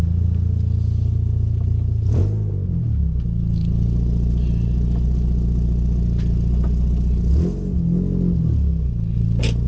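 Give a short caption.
Peugeot 106 S16's 1.6-litre sixteen-valve four-cylinder engine running at low speed during a parking manoeuvre, heard from inside the cabin, with three brief rises and falls in engine speed as the car is eased back and forth.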